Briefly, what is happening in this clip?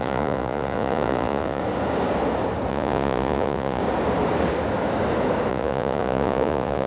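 Train passing.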